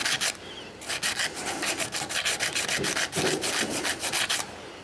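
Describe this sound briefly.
Rapid short hand strokes of 240-grit abrasive paper rubbing on the steel of a revolver grip frame, smoothing tool marks.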